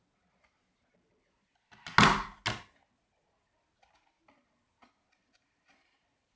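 Hands handling a cardboard box and wooden craft sticks on a wooden table. A loud rustling clatter in two quick parts comes about two and a half seconds in, with a few faint taps and clicks before and after.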